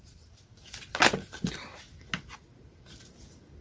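Tarot and oracle cards being shuffled by hand: a few short, soft flicks and rustles of the card stock, the loudest about a second in.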